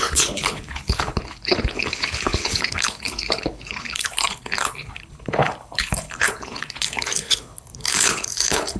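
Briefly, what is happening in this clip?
Close-miked eating: a person biting and chewing crunchy food, a steady irregular run of sharp crunches and wet chewing sounds.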